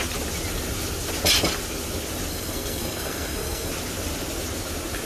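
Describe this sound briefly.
Carving knife paring small cuts in a basswood block: scattered short slicing and scraping clicks.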